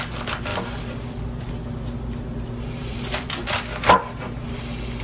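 Kitchen knife chopping a rolled bundle of collard greens on a cutting board: a quick run of chops at the start, then another run about three to four seconds in ending in the loudest knock. A steady low hum runs underneath.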